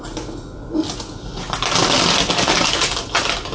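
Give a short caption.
A small diecast model car clicks down onto a cutting mat.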